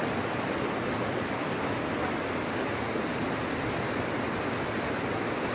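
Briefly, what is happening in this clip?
Mountain river rushing over boulders and through small rapids: a steady, unbroken rush of water.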